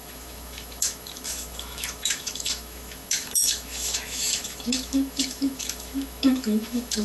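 Eating sounds: metal chopsticks clicking against a stainless steel pot while ramyeon noodles are slurped and chewed. Near the end come a run of short low hums while chewing.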